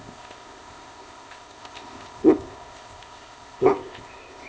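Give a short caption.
Roe deer barking in alarm.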